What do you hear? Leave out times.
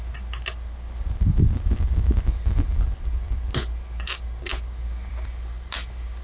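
Sharp clicks and taps of a small hard piece being handled and set down on a wooden tabletop, about seven in all.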